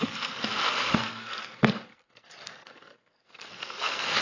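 Clear plastic bag crinkling and rustling as it is handled and opened, in two stretches with a brief pause past the middle, and one sharp knock a little over one and a half seconds in.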